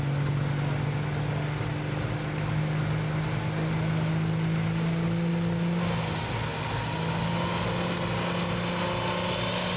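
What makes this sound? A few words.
tractor engine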